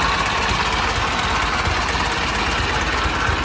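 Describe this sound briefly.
1913 Overland Model 69's four-cylinder engine idling steadily, running well.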